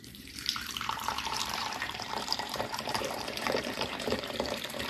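A stream of tea poured into a porcelain tea bowl (piala), splashing and bubbling as it fills, beginning just under a second in.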